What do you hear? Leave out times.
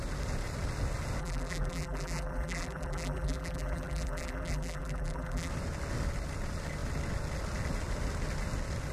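Yamaha XTZ 250's single-cylinder engine running at a steady cruising speed, mixed with wind rush and the hiss of tyres on a rain-soaked road.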